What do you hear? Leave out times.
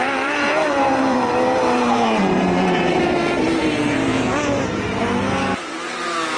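Competition engines of a buggy and rally cars driven hard on a tarmac circuit, the revs climbing and dropping again and again through gear changes and corners. The sound jumps abruptly a few times as it switches from one car to the next.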